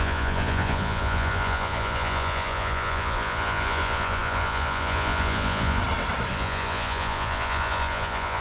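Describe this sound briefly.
A train passing close by.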